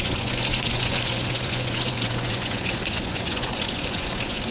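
Kelp greenling fillets and blackberries frying in butter in a small pan on a propane camp stove: a steady sizzle with fine crackles.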